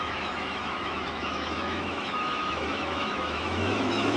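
A flock of gulls calling, many overlapping calls, over the steady drone of an engine that rises in pitch and gets a little louder about three and a half seconds in.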